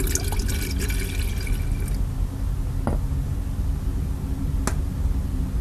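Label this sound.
pouring liquid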